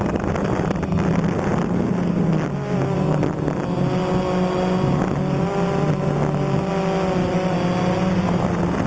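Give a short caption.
Quadcopter drone's motors and propellers buzzing steadily.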